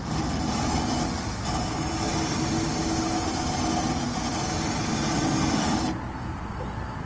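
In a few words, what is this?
power tool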